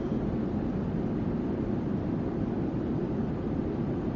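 Steady, even rumble of aircraft noise, strongest in the low range, with no distinct impacts or changes.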